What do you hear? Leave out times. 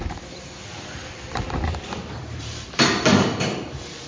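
Chalk scraping along a long ruler held against a chalkboard as a straight line is ruled, in several short strokes, with knocks as the ruler is handled against the board.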